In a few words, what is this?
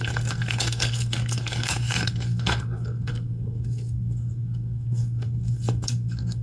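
plastic sleeve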